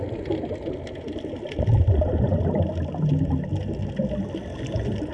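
Underwater sound picked up by a camera in its housing: a low, bubbling water rumble that swells about two seconds in, with faint scattered clicks above it.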